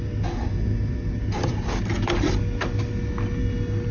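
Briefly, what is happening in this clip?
Cardboard boxes of steel knife blades being shifted and rummaged through: a few short bursts of scraping and rustling.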